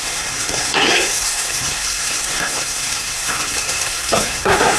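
A metal ladle scraping and knocking against a large metal wok as fried rice is stirred and tossed, with frying going on underneath. The loudest scrape comes about a second in, and two more come close together near the end.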